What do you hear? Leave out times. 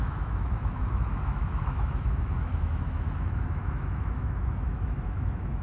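Outdoor ambience.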